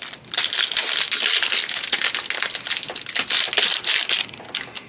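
Foil wrapper of a Yu-Gi-Oh! Premium Gold booster pack crinkling and tearing as it is pulled open by hand: a dense run of crackles that dies down near the end.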